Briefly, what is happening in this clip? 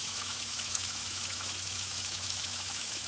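Water from a small rock waterfall and a spout trickling and splashing steadily into a garden koi pond, with a low steady hum underneath.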